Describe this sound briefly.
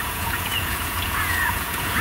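A bird calling.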